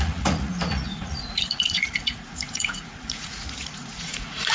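Alcohol dripping and plinking in a ceramic bowl and squishing in a plastic syringe as it is drawn up, in small scattered ticks and drips. A short loud hiss comes near the end.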